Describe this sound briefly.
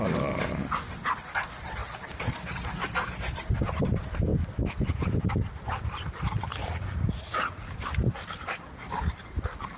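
Two dogs, a yellow Labrador retriever and a white Can de Palleiro, play-fighting: panting.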